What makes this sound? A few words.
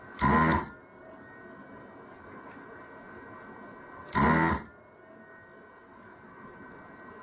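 desoldering gun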